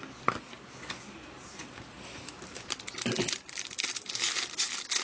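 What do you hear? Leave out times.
Foil trading-card pack wrapper being torn open and crinkled by hand.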